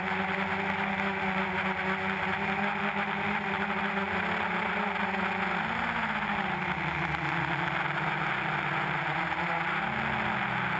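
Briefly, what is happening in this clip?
Quadcopter's electric motors and propellers buzzing loudly close to the onboard camera. The pitch wavers up and down several times as the drone manoeuvres.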